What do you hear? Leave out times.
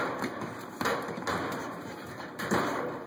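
Red Kong Wobbler treat toy being pushed and knocked about by a puppy, clattering irregularly on a tile floor and bumping against the stove and cabinets.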